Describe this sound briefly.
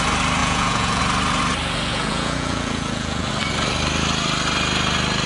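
The 7.5 HP petrol engine of a self-start mini tiller with a rotavator running steadily.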